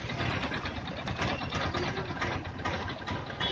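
A vehicle engine running steadily amid outdoor street noise, with faint high-pitched tones near the end.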